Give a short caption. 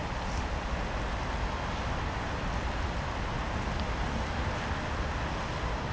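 Steady hiss of rain with a low, continuous rumble of city traffic.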